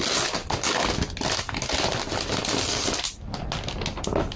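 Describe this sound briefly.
Plastic packaging crinkling and rustling in the hands as a diary is unwrapped and handled, in irregular crackles.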